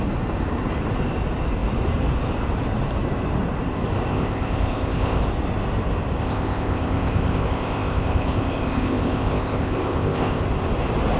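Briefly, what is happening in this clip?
Autorack freight cars rolling past close by.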